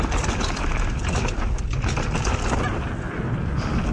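Mountain bike running fast down a dirt trail, heard from a helmet camera: a steady rush of wind over the microphone and tyre noise, with the bike clattering rapidly over bumps.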